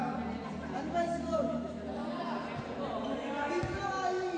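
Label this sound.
basketball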